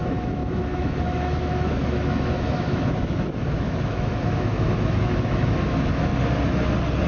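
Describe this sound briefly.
Steady, loud drone of a Claas Jaguar 950 forage harvester at work chopping maize, mixed with the engine of a Fendt tractor pulling a silage trailer alongside as it passes close by.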